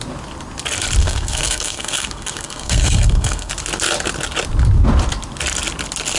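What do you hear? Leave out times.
Stacks of trading cards being handled and moved on a tabletop: steady crinkling, rustling and card clicks.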